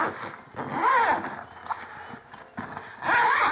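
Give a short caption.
Packaging being ripped open: scratchy tearing of tape and plastic.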